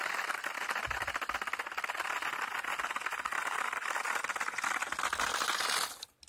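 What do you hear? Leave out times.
Remote-control car with screw-studded tires driving over packed snow and ice: a fast, dense rattling whir of motor, gears and tires.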